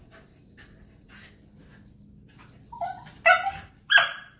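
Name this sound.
dog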